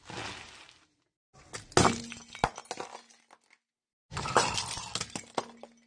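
Glass shattering in two bursts about two and a half seconds apart. Each burst is a loud crack followed by a run of crunching and tinkling fragments, with a low steady hum under both.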